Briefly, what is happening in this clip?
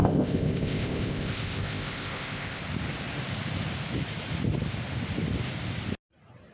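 Waves washing onto a sandy lakeshore with strong wind buffeting the microphone, a loud rushing noise heaviest in the low end.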